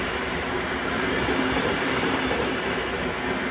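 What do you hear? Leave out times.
PKP Intercity ED250 Pendolino electric multiple unit rolling past along the platform: wheels on rail with a steady hum and a high whine.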